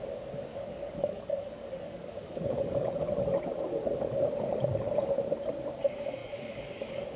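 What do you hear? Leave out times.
Underwater sound through a camera housing: a steady drone, with three louder muffled rumbling surges of bubbles from scuba divers exhaling through their regulators.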